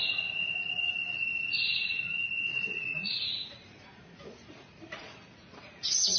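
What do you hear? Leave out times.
Cinereous tit (gelatik batu, 'gelatik wingko') calling.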